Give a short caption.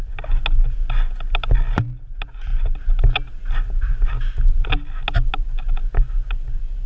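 Knocking and rubbing from a GoPro strapped to a moving dog.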